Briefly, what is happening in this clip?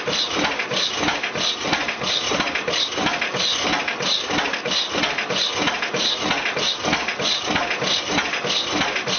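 1905 Reid 15-horsepower hot-tube two-stroke oilfield engine running steadily with no load on it, its firing beating in an even, unbroken rhythm.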